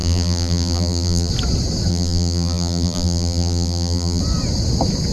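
Steady, unbroken chorus of crickets, a continuous high trill, over a low steady rumble, with a few faint short chirps.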